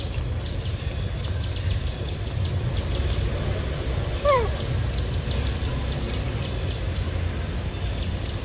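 Outdoor ambience of rapid trains of high-pitched bird chirps, starting and stopping every second or so, over a steady low rumble. About four and a half seconds in there is a single short call falling in pitch.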